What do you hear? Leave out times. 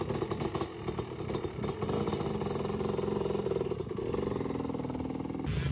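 Fantic motocross bike engine running and revving as the bike pulls away.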